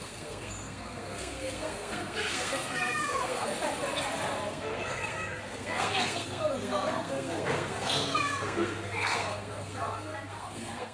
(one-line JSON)
{"title": "Rome, Marceto di Testacio - market at closing time", "date": "2014-09-01 12:17:00", "description": "walking around a market. most stalls already closed. just a few grocers offering their products.", "latitude": "41.88", "longitude": "12.47", "altitude": "18", "timezone": "Europe/Rome"}